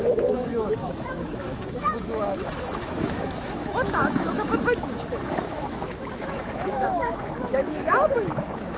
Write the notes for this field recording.
Ukraine / Vinnytsia / project Alley 12,7 / sound #4 / beach near the water